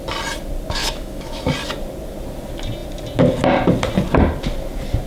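Chopped dill swept by hand off a wooden cutting board into a plastic container, a soft rubbing scrape, with a few sharp knocks about three to four seconds in; then the dill is pressed down by hand in the container.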